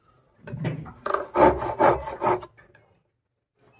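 Hand saw cutting through a bundle of thin wooden harmonium sticks: a quick run of back-and-forth strokes, about five a second, starting just under a second in and stopping about halfway through.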